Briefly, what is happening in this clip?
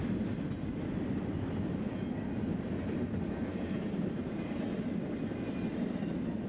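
Freight train cars rolling past at steady speed: a continuous rumble of steel wheels on rail with clickety-clack over the joints.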